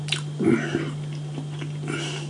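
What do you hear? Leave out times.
A person chewing a mouthful of beef burger.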